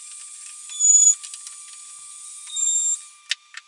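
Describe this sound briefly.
Compact trim router running while cutting grooves in plywood, with a few short, high-pitched tones in its sound.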